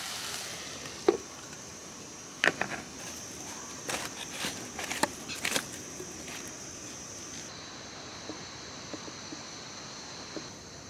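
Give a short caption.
Wood fire crackling and snapping in a three-stone hearth under a cooking pot.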